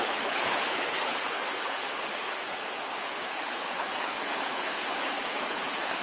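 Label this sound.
surf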